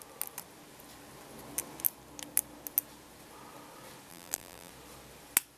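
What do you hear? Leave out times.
A lock pick and tension wrench clicking and scraping against the pin tumblers of a brass Abus padlock during single-pin picking. There are scattered sharp ticks.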